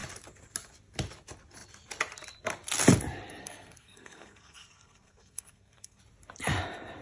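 Paper rustling and tearing as small scraps of paper are handled, with scattered light clicks; louder bursts of rustling come about two and a half seconds in and again near the end.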